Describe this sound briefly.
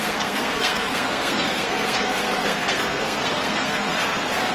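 Old stone grist mill running: the millstones grind with a steady rumble under a regular clacking.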